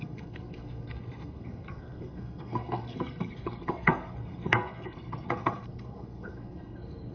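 Matcha powder sifted through a small mesh strainer into a glass bowl with light tapping, then a bamboo whisk brushing and knocking against the glass bowl in quick strokes from about two and a half seconds in, with two sharper knocks in the middle.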